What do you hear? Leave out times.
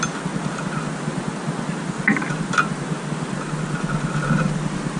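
A few sharp taps and clicks from goldfinches pecking and gripping at a metal-mesh seed feeder.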